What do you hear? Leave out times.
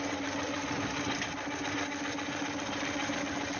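Miniature steam traction engine running, with a steady hiss.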